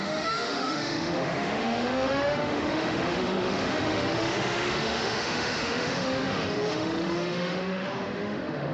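A pack of racing motorcycles accelerating hard off the start line, many engines revving at once in overlapping rising pitches. It eases slightly as the field pulls away near the end.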